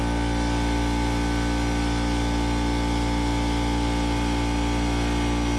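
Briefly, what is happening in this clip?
An engine running steadily at constant speed, with no change in pitch or loudness.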